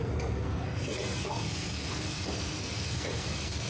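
Steady kitchen hiss over a low rumble, thickening about a second in, with a few faint ticks.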